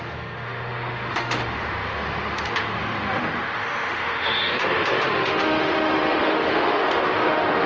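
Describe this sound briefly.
Scattered metallic clicks and clinks of hand tools on a riding lawn mower's parts over a low hum.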